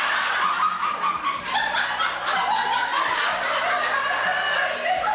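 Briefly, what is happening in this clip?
A group of people laughing.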